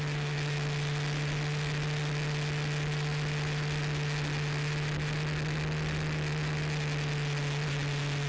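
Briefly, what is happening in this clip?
Benelli TRK 502's parallel-twin engine running steadily at cruising speed under a loud rush of wind and road noise.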